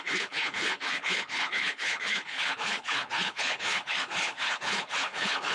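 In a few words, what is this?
handsaw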